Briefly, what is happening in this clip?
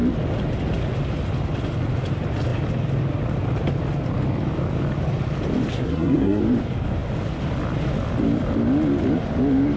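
Enduro motorcycle engine revving up and down as the bike is ridden, its pitch rising and falling continually over a steady rushing noise.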